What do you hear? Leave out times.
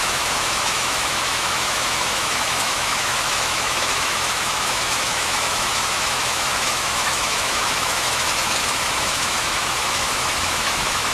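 Heavy rain falling steadily on grass, leaves and pavement.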